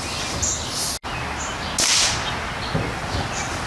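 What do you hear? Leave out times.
ATI/Nova AT-97 Elite break-barrel air rifle firing .177 pellets.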